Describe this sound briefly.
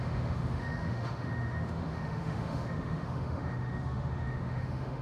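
Two crawler bulldozers, a Cat D9 and a Komatsu D275, running their diesel engines with a steady low rumble as they work.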